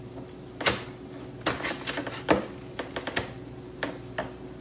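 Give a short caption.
A baby chewing peanut butter toast: irregular soft wet mouth smacks and clicks, about a dozen, over a faint steady hum.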